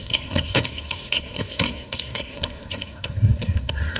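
Light, quick clicking, about three or four clicks a second, from a hand hydraulic cable-lug crimper being handled and worked at its die.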